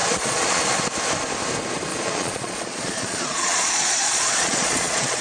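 Oldsmobile 307 V8 running at idle just after a cold start, under a steady hiss that grows louder a little past halfway.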